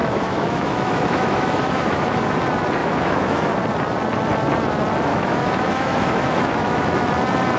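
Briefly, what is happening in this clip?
Parrot Disco fixed-wing drone's electric motor and rear pusher propeller whining in flight over a steady rush of air noise. The pitch wavers slightly.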